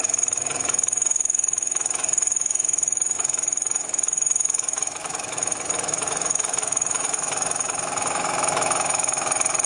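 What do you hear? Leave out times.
Milling machine running, its cutter taking a light skim cut across the crown of a hypereutectic aluminium piston. A steady machining noise with a high whine.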